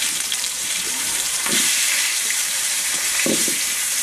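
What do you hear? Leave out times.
Peeled potato chunks sizzling steadily as they fry in hot mustard oil with salt and turmeric in an aluminium kadai. A metal spatula scrapes and knocks against the pan now and then as the potatoes are turned.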